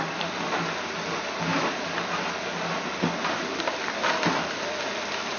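Tracked excavator working stone rubble: a dense clatter and crunch of stones and masonry scraped and dropped by its bucket, over a low diesel engine drone that fades out about halfway through.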